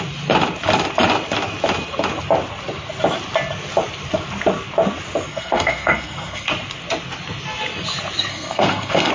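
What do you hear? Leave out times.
Wooden spoon stirring thick cooked chana dal and gourd in a metal pot.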